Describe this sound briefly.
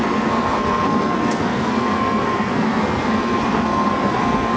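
Tobu 20050 series GTO-inverter electric train running steadily between stations, heard from inside the motor car.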